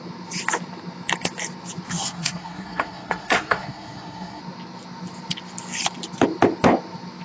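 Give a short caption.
Trading card being handled and slipped into a clear plastic sleeve: scattered light clicks and short rustles of plastic and card.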